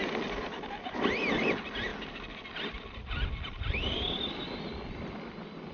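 Electric RC monster truck's motor whining as the throttle is worked, its pitch wavering up and down and then sweeping sharply upward about three and a half seconds in before fading. Under the whine, the tyres crunch and spray over loose gravel.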